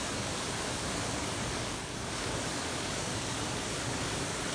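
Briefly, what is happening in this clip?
Waterfall: a steady, dense rush of falling water.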